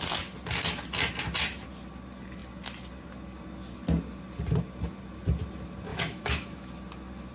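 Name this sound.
playing cards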